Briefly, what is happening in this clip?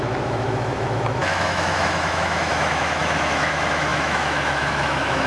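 Diesel engine of a Kirovets K-700-series articulated tractor running steadily as it pulls a disc harrow through the soil.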